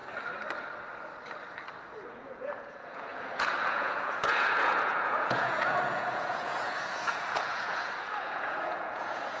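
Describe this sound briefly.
Ice hockey play close to the goal: skate blades scraping and carving the ice in swells, with sharp knocks of sticks and puck against pads, ice and boards.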